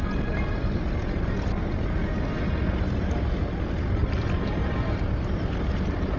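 Steady low rumble of outdoor ambience on the water, the kind heard from a small boat under way with wind on the microphone.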